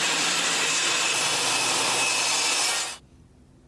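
Table saw ripping a thin layer off a block of hardwood turning stock to give it a flat face, a loud, steady cutting noise that cuts off suddenly about three seconds in.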